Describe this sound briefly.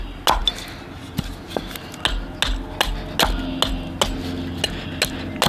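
Beavercraft AX-1 carving axe chopping a pine spoon blank against a stump: a long run of sharp whacks of the blade biting into the wood.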